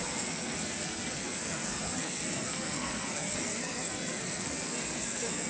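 Steady rush of a waterfall pouring into a pool, an even roar of churning water.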